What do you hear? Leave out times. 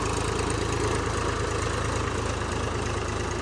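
Powertrac 434 tractor's three-cylinder diesel engine running steadily under load while pulling a leveller through ploughed soil.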